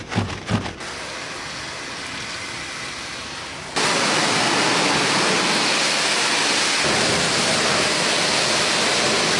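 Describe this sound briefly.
Cleaning sounds from short car-detailing clips.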